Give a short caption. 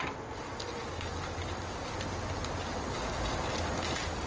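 Thin plastic produce bag crinkling as a head of lettuce is worked out of it, with a few sharp crackles.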